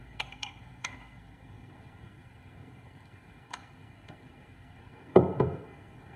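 A few light clinks of glass spice jars and a metal spoon, then a louder clattering knock about five and a half seconds in as a spoon goes into the aluminium pressure cooker.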